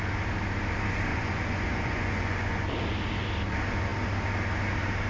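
Steady cockpit drone of a Breezer B600 Elegance light aircraft in level flight: engine and propeller running at a constant setting, mixed with airflow noise. A brief rise in hiss about two and a half seconds in.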